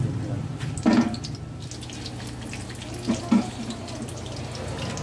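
Vegetable spring rolls sizzling as they deep-fry in hot oil in a wok: a steady bubbling hiss over a low hum, with two brief louder sounds, about a second in and past the middle.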